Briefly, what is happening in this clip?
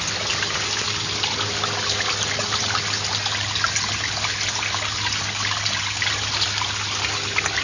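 Water trickling steadily along a small muddy stream channel, over stones and through weeds.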